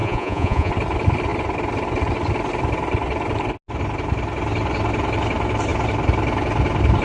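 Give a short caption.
Sonalika 750 tractor's diesel engine running steadily.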